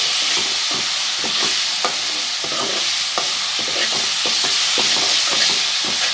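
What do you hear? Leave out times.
Onion, ginger-garlic and ground-spice masala sizzling in hot oil in a pan while a spoon stirs it, scraping and clicking against the pan, as the masala is sautéed (bhuna).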